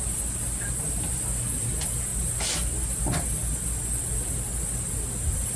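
Steady background hiss and low hum, with two brief sharp clicks near the middle.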